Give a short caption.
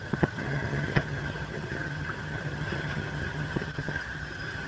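Water noise and splashing as a hooked fish is fought through shallow reef water, under a steady high whine.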